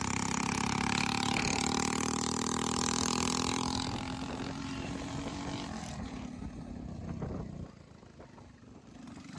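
Single-cylinder Hero Splendor motorcycle engine running steadily under way, with wind rushing past. The sound drops away sharply about seven and a half seconds in, then picks up again near the end.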